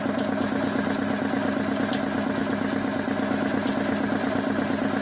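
Electric tank air compressor running steadily under load with a fast, even pulsing beat as it pumps the tank up toward the 7 kg/cm² cut-off just set on its pressure switch.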